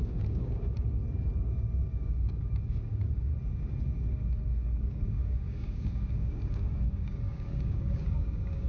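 Airliner cabin noise during the landing roll: a loud, steady low rumble from the wheels and airframe on the runway, with a faint whine that slowly falls in pitch in the second half as the jet slows.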